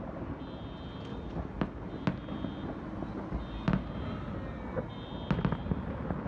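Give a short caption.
Aerial fireworks display: shells bursting in quick succession.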